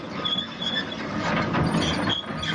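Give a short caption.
Komatsu PC220LC crawler excavator on the move, its steel track chains squealing and clanking over the steady running of its six-cylinder diesel engine.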